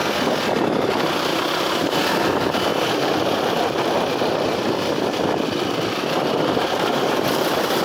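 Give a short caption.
Motorcycle running while being ridden along a street.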